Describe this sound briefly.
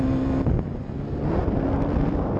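2016 Suzuki RM-Z450's single-cylinder four-stroke engine revving up and down through the gears while the bike is ridden around a motocross track.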